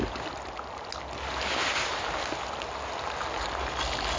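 A few light clinks of utensils against a metal mess tin over a steady hiss, while a red-wine stew simmers in it; the hiss swells briefly about two seconds in.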